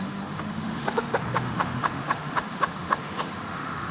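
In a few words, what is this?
chicken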